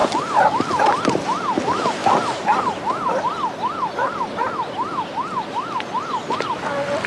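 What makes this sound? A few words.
siren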